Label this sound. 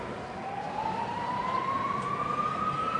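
siren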